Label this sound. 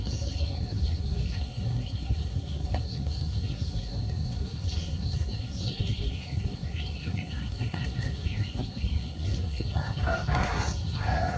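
rooster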